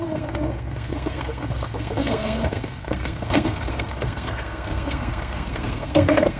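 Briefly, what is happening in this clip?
Domestic hens softly clucking.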